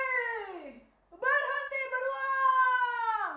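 A woman's voice giving two long, high shouts, each falling in pitch as it trails off. It is an acted, drawn-out cry of a character calling out.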